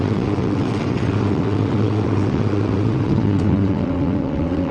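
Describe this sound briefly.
Komatsu PC290LC excavator's diesel engine running steadily under load.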